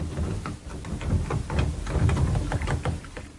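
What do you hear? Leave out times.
Soapy water splashing and sloshing in a plastic tub as a toothbrush scrubs PlayStation controller parts soaking in it, with small irregular clicks and knocks of the plastic parts.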